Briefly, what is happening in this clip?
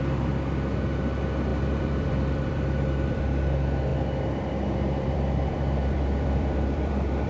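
Steady drone of a turboprop aircraft's engines and propellers heard inside the cabin.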